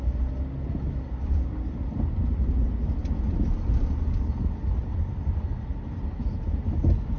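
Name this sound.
car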